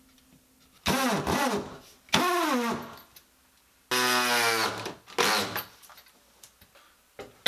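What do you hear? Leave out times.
Cordless drill driving screws into a wooden wall cleat in several short bursts. Each starts abruptly and drops in pitch as it stops.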